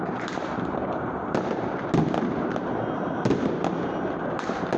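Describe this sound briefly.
Fireworks salute shells bursting: a steady din of many overlapping bangs and crackles.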